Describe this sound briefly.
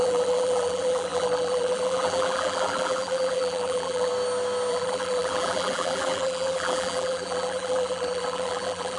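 Vacuum cleaner running steadily: a constant mid-pitched hum over rushing air, its nozzle working over a kitten's fur.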